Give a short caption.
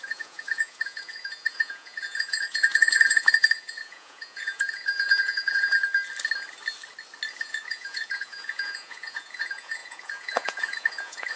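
A small metal bell on a hunting hound jingling and ringing continuously as the dog moves.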